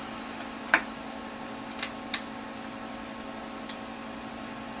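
A few sharp light clicks, one about a second in and two close together about two seconds in, over a steady faint hum.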